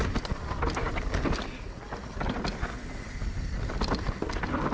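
Wind buffeting the microphone over the tyre noise of a mountain bike rolling across rough ground, with frequent short rattling clicks from the bike.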